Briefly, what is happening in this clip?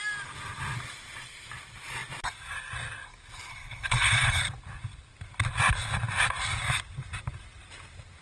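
Wind buffeting an action camera's microphone while sliding down a groomed ski run, with edges scraping and hissing over packed snow.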